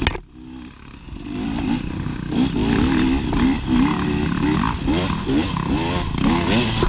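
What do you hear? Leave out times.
250cc dirt bike engine racing off-road, the revs rising and falling constantly as the throttle is worked.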